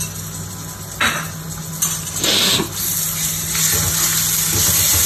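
Fried onions, ginger-garlic paste and spices sizzling in a frying pan on a gas burner, with a couple of sharp clinks of a spoon against a bowl as the chilies go in. A spatula then stirs the pan and the sizzling grows louder from about three seconds in. A steady low hum runs underneath.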